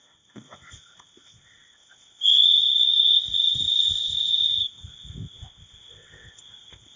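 A stockman's whistle command to a working dog: one long, slightly wavering whistle lasting about two and a half seconds, starting a couple of seconds in.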